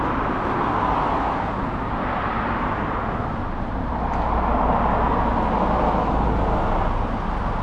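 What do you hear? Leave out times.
BMW F90 M5's twin-turbo V8 running steadily under way, with a broad rush of tyre and road noise.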